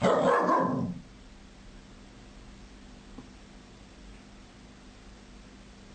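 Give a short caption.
Small dog barking and yapping in two short bouts.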